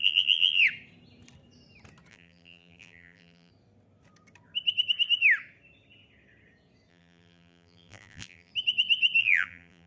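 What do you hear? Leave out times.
Common iora singing.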